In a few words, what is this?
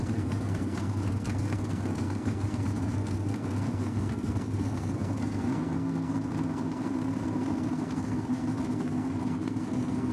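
drag car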